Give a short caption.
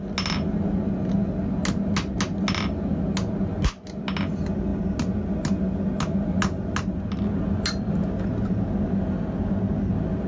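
Hand hammer striking a red-hot steel tong jaw on an anvil.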